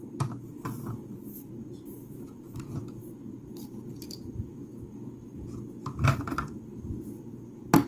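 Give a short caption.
Hands handling plastic Lego pieces: scattered small clicks and taps.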